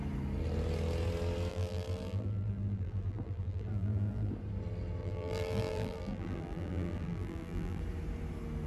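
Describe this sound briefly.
Tofaş Doğan SLX's four-cylinder engine through an aftermarket Varex exhaust, heard from inside the cabin while driving hard through the gears. Its note climbs under acceleration and drops back at each gear change several times.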